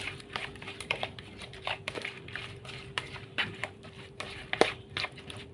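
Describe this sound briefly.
Silicone spatula stirring peeled raw shrimp with egg and seasonings in a bowl: irregular wet squelching with frequent light clicks.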